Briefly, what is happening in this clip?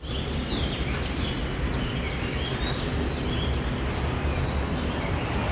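Street ambience.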